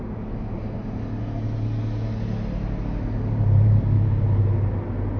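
Road traffic, cars passing on the road: a swell of tyre noise about one and a half to two and a half seconds in, over a steady low hum that grows louder around three and a half seconds in as another car approaches.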